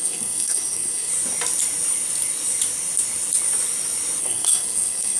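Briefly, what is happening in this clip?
Eating sounds: chewing and wet mouth smacks, with fingers mixing rice on plates, heard as scattered soft clicks and smacks, a few sharper ones standing out, over a faint steady high-pitched hiss.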